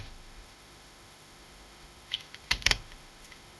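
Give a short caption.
A serrated knife slicing along a largemouth bass's backbone on a cutting board, a soft continuous scraping.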